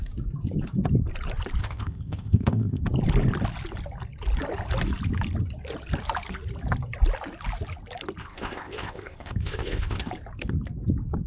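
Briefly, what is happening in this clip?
Water trickling and splashing off a wet gill net as it is hauled hand over hand out of the river into a small boat, in uneven surges.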